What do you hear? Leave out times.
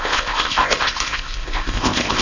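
A dog moving about in shallow lake water, splashing and trickling, with many small sharp splashes.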